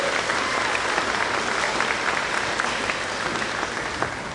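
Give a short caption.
Audience applauding, many hands clapping steadily.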